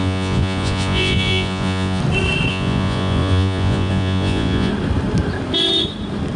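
Street traffic with a steady rumble of engines and road noise. Short vehicle-horn toots sound about a second in, then a fainter one just after. The loudest toot comes near the end.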